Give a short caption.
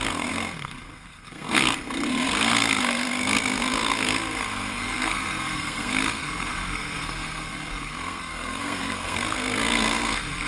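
Off-road motorcycle engine revving up and down as it is ridden along a trail, with the revs rising and falling over the whole stretch.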